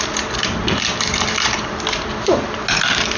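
Small plastic doll-accessory packaging being pulled open by hand: irregular light crinkles and clicks, a louder cluster about three seconds in.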